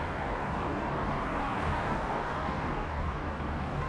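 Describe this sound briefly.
Steady motor-vehicle noise.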